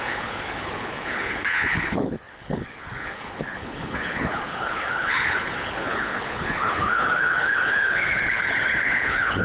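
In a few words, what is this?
crow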